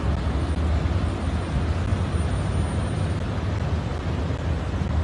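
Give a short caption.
City street traffic noise: a steady low rumble of idling and slow-moving vehicles under an even hiss.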